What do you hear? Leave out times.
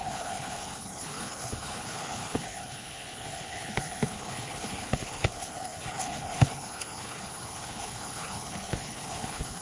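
3-in-1 hot air brush hair dryer running on its medium setting, a steady hiss of blown air, with scattered sharp clicks now and then.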